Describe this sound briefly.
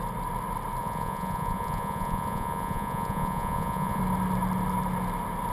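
Jeep Wrangler driving through blizzard snow, its engine and the road and wind noise picked up by a camera on the hood, a steady low rumble with a faint steady whine.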